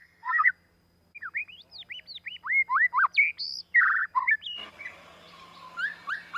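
White-rumped shama singing: loud, varied whistled phrases of sliding notes. About four and a half seconds in, a run of short repeated notes begins, speeding up into a fast trill, over a steady hiss.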